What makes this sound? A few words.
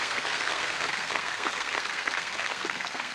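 crowd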